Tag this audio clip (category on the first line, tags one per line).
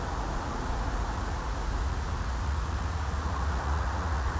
Soundscapes > Nature
soundscape
meadow
raspberry-pi
phenological-recording
field-recording
natural-soundscape
nature
alice-holt-forest